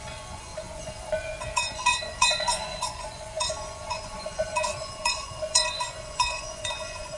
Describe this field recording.
Recording made on the shores of Lake Lautier (2350m) with a Roland R05 recorder